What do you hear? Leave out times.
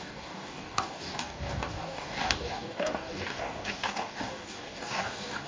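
Two puppies scuffling and tugging over a plastic clog on gravel: irregular crunches, clicks and scrapes of paws and shoe on the stones.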